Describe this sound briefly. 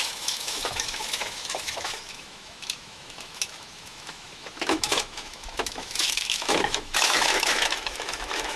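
Thin bamboo strips rustling, scraping and clicking against one another as they are woven by hand into a hat.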